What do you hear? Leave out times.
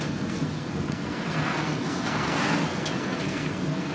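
Steady low drone of a ship's engine, heard from inside the bridge. Surges of rushing, splashing water come as heavy seas break over the bow and spray hits the windows.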